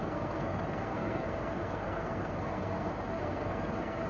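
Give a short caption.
Truck engine running steadily to power the hydraulics of a truck-mounted aerial work platform as its boom moves.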